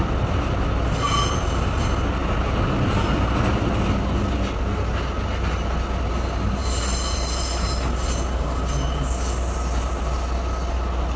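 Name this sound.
train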